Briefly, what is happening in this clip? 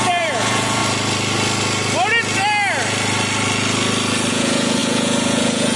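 Log splitter's engine running steadily, its pitch shifting down and up a few times as the splitter is worked on a small branch.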